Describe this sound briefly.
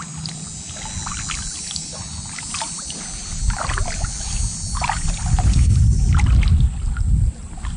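Kayak paddling.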